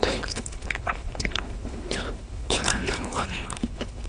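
Close-miked chewing of peeled hard-boiled egg, with many small wet mouth clicks.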